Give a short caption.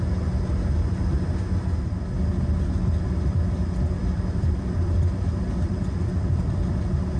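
Cabin noise of an Embraer ERJ-145 taxiing: a steady low rumble with the tail-mounted Rolls-Royce AE 3007 turbofans running at low power and a faint steady whine above it.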